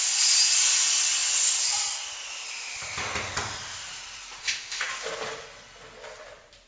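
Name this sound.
power tool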